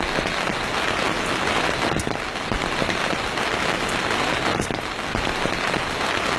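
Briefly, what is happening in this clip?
Steady rain falling, with frequent sharp, irregular drop impacts close by.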